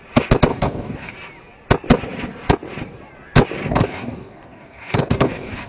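Aerial fireworks fired from mortar tubes close by: an irregular string of over a dozen sharp bangs, some coming in quick clusters.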